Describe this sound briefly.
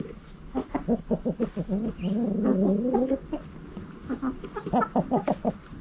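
Backyard chickens clucking.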